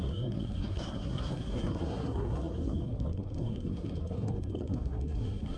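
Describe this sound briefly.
Wind buffeting the microphone and water rushing along the hull of a moving fishing kayak on open ocean chop, with a steady high whine underneath.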